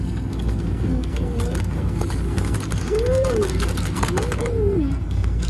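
Fizzing and crackling of many small bubbles popping as baking soda reacts with citric acid in a bowl of purple liquid, densest in the middle. Three soft, drawn-out rising-and-falling "ooh" sounds from a voice come over it.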